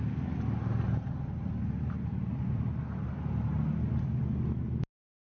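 Steady low rumble of an engine running, cutting off suddenly about four and a half seconds in.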